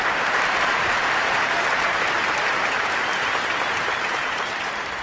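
Large arena audience applauding, the clapping dense and steady, fading out near the end.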